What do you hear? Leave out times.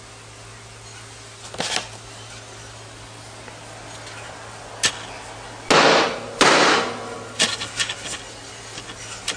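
Small clicks, taps and scrapes of a homemade mallet's parts, an aluminium handle, steel head and white plastic faces, being handled and screwed together, over a faint steady hum.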